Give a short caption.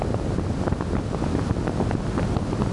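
Steady wind buffeting the microphone of a camera on a moving car, mixed with the rumble of the car running along the road.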